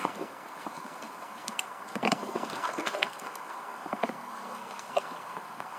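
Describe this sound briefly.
Light splashing on the water with scattered clicks and knocks around a small inflatable boat while a hooked carp is played on a rod.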